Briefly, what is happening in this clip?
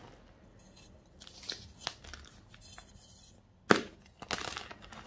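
Hands rummaging and squeezing through loose crumbled gym chalk, a soft powdery rustle.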